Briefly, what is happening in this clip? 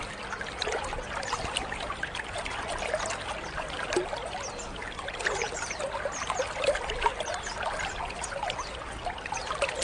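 A colony of white-eyes (pleci) calling all at once: a dense, unbroken chorus of many short, high chirps and twitters overlapping.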